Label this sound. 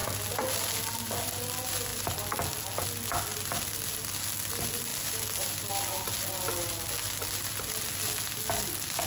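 frying rice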